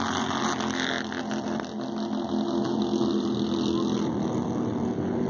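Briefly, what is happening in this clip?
Bandolero race cars' small 570cc Briggs & Stratton engines running on the track, a steady mix of several engine tones.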